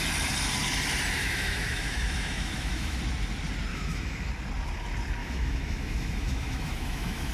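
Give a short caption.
Diesel multiple unit running along the platform.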